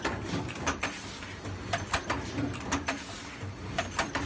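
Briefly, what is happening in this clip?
Stamping press running a multi-station deep drawing die that forms small seamless metal cups: a steady machine hum with a clatter of metal clicks and knocks at each press stroke, repeating in an even rhythm.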